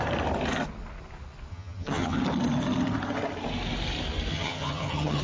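Fingerboard wheels rolling on a hard surface, with one sharp clack of the board hitting down about two seconds in, then more rolling and sliding.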